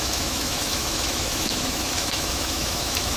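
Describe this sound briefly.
Oil sizzling steadily around silverfish ukoy fritters shallow-frying in a pan, with a few sharp pops and crackles.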